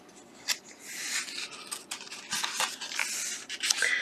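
Paper pages of a coloring book being turned by hand: a faint dry rustle with a few small clicks and taps as the sheets are handled.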